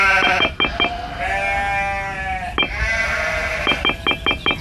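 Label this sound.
sheep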